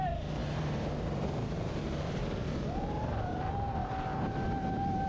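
Motorboat running at speed with a steady engine rumble and water rushing and splashing past the hull. About three seconds in, a long held high tone begins and ends in a falling slide near the end.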